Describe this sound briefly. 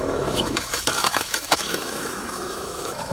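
Skateboard wheels rolling on concrete.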